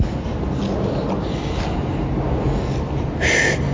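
A single low thud about a quarter second in, from a person dropping his hands to the floor to go into a plank, then quiet room noise. Near the end comes a short, sharp breathy exhale.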